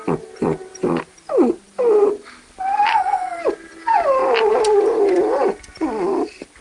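Bichon frise dog whining and grumbling: a quick run of short whimpers that drop in pitch, then longer wavering whines in the second half.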